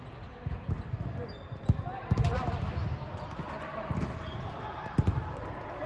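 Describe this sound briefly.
Indoor volleyball play: sharp smacks and thuds of the ball being hit and dropping on the court at irregular moments, with several players' voices calling and chatting.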